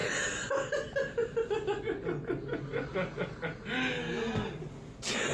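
A person laughing uncontrollably in a long run of quick "ha" pulses, about five a second, slowly falling in pitch, then a sharp breath-like burst near the end.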